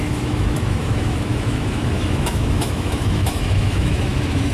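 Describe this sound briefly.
Steady low rumble of road traffic.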